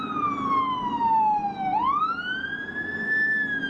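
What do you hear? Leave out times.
Fire ladder truck's siren wailing.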